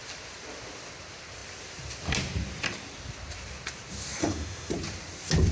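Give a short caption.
A run of metal clunks and knocks from someone climbing into a Massey Ferguson 188 tractor's cab past the open cab door.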